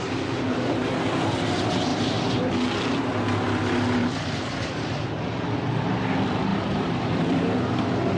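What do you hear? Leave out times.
A field of stock cars racing around the track, several engines running hard together.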